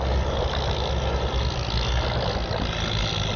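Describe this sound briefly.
Fiat 600 tractor's diesel engine running steadily under load as it pulls a tiller through a flooded paddy: an even, low engine drone with no change in speed.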